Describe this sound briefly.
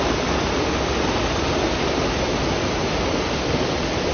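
A waterfall's falling water, a steady rush of noise.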